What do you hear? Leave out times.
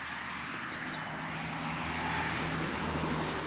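A road vehicle passing by.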